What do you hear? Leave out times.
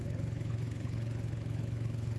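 A small boat's engine running steadily at an even speed: a constant low drone with a hum above it that does not change.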